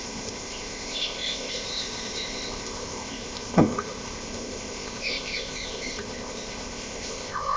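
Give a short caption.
Scattered bird chirps and calls over a steady outdoor background hiss.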